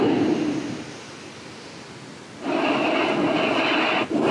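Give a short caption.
A man's slow, deep breathing close to the microphone during a yoga breathing exercise, done while pulling hard on clasped hands.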